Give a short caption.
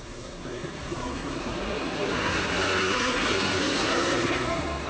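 Road traffic: cars passing close by over a steady road hum.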